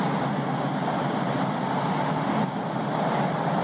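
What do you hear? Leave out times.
Steady running noise of an MBTA Red Line 1900-series subway car in motion, heard inside the car.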